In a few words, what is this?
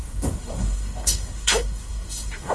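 chicken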